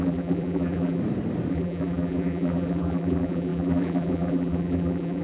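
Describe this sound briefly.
Steady cabin noise inside an Airbus A320-233 in flight on approach, heard from a window seat over the wing: the drone of its IAE V2500 engines and the rush of airflow, even in level throughout.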